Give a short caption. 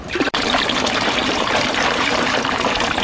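Water trickling and splashing unevenly.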